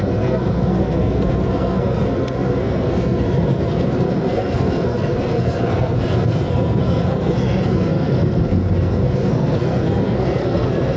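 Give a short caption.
Steady rumble of a car driving along a road, heard from inside the cabin: tyre and engine noise at an even level throughout.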